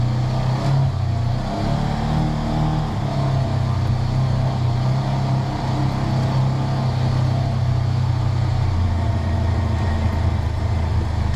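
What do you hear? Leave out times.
Polaris RZR 900S side-by-side's 875 cc twin-cylinder engine running steadily as it drives along a dirt trail, heard from inside the cab.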